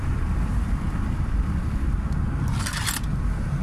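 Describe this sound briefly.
Steady low rumble of a car's engine and tyres on the road, heard from inside the cabin.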